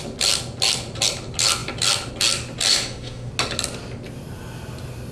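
Flywheel puller being worked onto a small-engine flywheel, its bolts turned down against the metal: about eight short, faint scraping strokes, two or three a second, then two weaker ones about a second later.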